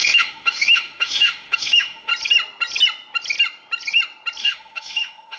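Wedge-tailed eaglet chicks calling from the nest: a run of about a dozen short calls, about two a second, growing fainter toward the end.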